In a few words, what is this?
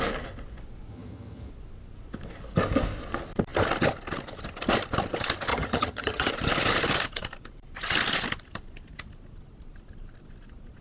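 cardboard box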